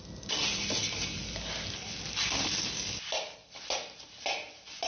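Soaked, ground fenugreek landing in a hot iron kadai, with a steady hiss for about three seconds. A metal spoon then scrapes and mashes the paste against the pan, about two strokes a second.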